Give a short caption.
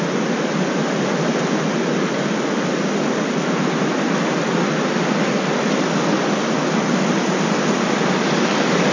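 River rapids rushing around an inflatable raft, a steady noise of churning water that grows louder as the raft moves into the white water.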